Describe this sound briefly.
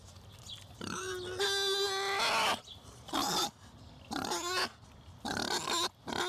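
Wild boar squealing and grunting.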